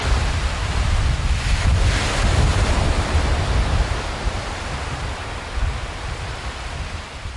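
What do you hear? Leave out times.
Surf washing up on the beach and drawing back in long swells, with wind buffeting the microphone as a low rumble throughout.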